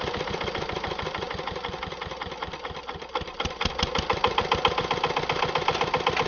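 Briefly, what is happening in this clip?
Yanmar TC14 walking tractor's single-cylinder diesel engine running with a regular knocking beat as it works the soil forming a garden bed.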